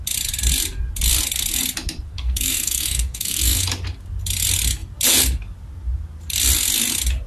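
Freewheel pawls of a semi-sealed BMX cassette rear hub ratcheting in about eight short buzzing runs as the rear wheel and cranks are turned by hand. Two of the runs, about halfway and near the end, are shorter, sharper and louder.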